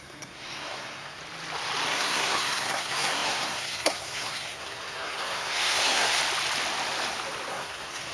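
Shallow seawater washing and splashing, swelling in two slow surges, with one sharp click about four seconds in.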